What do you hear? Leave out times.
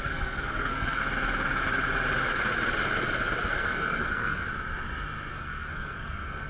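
Rigid inflatable lifeboat under way, its engine running steadily over water and wind noise.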